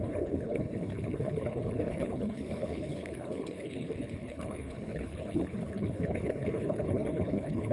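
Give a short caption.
Underwater sound of scuba divers' exhaled air bubbling from their regulators, heard as a steady muffled gurgling rumble through a waterproof camera housing.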